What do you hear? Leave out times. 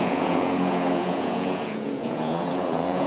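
Several speedway motorcycles racing, their single-cylinder engines running at high revs. The engine notes keep rising and falling in pitch.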